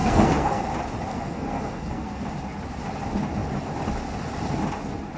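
Typhoon-force wind gusting against a building, heard from indoors through the window glass as a steady rumbling rush that swells to its strongest gust about half a second in.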